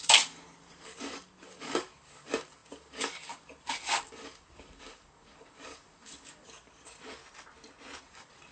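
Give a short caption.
Close-miked crunching and chewing of refrozen shaved ice: a continuous run of crisp, crackly crunches, with several louder bouts of crunching as fresh mouthfuls are bitten.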